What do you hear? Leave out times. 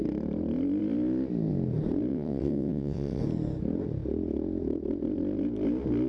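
Several motocross bikes racing, their engines revving up and falling back again and again as they accelerate and shift, with many overlapping rising and falling engine notes.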